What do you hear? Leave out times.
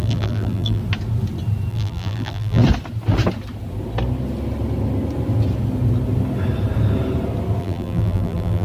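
Car cabin noise while driving at low speed: a steady low engine and road hum.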